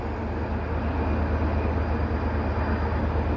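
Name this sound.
diesel locomotive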